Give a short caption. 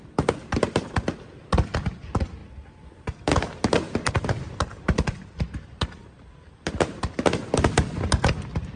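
Fireworks display.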